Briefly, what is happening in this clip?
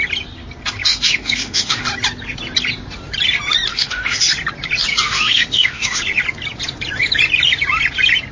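Budgerigars chattering and warbling: an unbroken stream of rapid chirps, twitters and squawks.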